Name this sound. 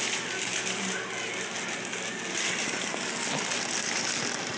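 plastic bag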